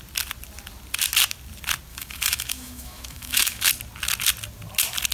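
4x4 speed cube's plastic layers clicking as they are turned through the PLL parity algorithm: about a dozen sharp turns at an uneven pace.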